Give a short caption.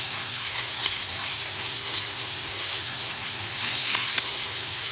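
Steaks searing in a very hot frying pan: a steady sizzle dotted with small crackles and spits. The strong sizzle is the sign that the pan is hot enough for searing.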